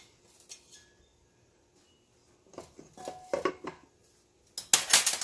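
Metal spoon and kitchen containers clinking against a glass mixing bowl as a teaspoon of salt is measured into flour: a few clinks in the middle and a quick run of sharp, loud clinks near the end.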